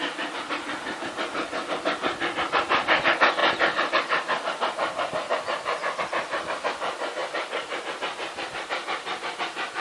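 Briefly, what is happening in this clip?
Steam locomotive working a coal train, with a fast, even beat of exhaust chuffs and steam hiss.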